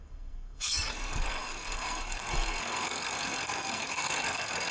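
Bicycle drivetrain spinning: a fast, even ratcheting of the freewheel pawls and chain. It starts with a sharp click about a second in and then runs steadily.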